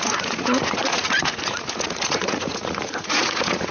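Ducks moving about: a busy run of rustles and clicks with scattered short calls.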